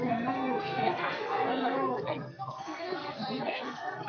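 Many people talking at once close by: the overlapping chatter of a crowd of spectators.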